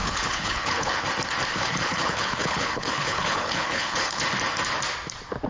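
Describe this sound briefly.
Airsoft game noise: a dense clatter of many quick clicks and impacts over a steady rushing noise.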